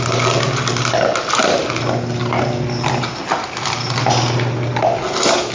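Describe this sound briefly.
A dog eating dry kibble from a stainless steel bowl: irregular crunching and clicks of food and bowl.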